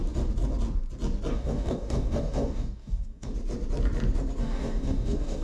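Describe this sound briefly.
Small serrated pumpkin-carving saws rasping back and forth through pumpkin rind, two being worked at once in quick, uneven strokes.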